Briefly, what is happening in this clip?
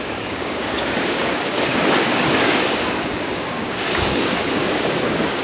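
Baltic Sea surf breaking on a sandy beach.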